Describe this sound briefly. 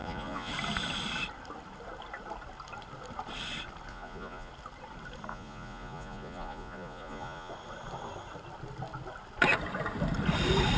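Scuba regulator breathing heard underwater.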